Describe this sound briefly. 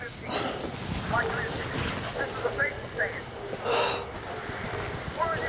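Indistinct, low voices that cannot be made out, over a steady faint hiss.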